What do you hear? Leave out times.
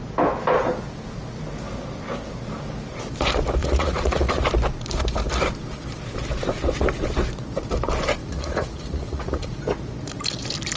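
Warm water poured from a glass measuring cup into a stoneware crock of sourdough starter and stirred into the flour with a wooden spoon: wet stirring and scraping, with a few sharp knocks against the crock.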